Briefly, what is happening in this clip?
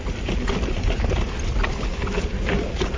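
Mountain bike rattling and clattering over rough trail ground on a descent, with many irregular knocks and clicks over a steady low rumble of wind on the microphone.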